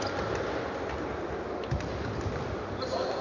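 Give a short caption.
Futsal ball being kicked and bouncing on a sports-hall floor, with short high squeaks of shoes on the court and players calling out, all echoing in the hall.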